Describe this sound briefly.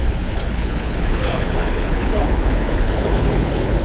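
Wind rushing over the microphone of a moving bicycle, a steady deep rumble, with town car traffic around it.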